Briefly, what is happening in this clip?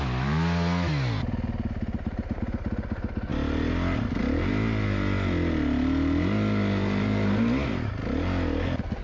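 Dirt bike engine running under way, heard from the rider's seat, its revs rising and falling with the throttle and gear changes.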